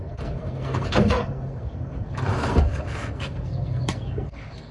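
Several separate knocks and clunks of a car's steel rear bumper and its mounting bolts being handled as the bumper is unbolted and taken off.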